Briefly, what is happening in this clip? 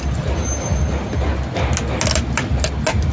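Fingers digging and scraping potting soil out of the mouth of an old metal can: a run of scratchy crackles and small clicks.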